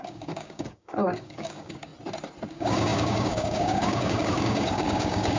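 Domestic sewing machine fitted with a button-sewing foot, running at a steady, fast rhythm for about three seconds, starting about halfway through, as it zigzags back and forth in place through the button's holes to sew the button on.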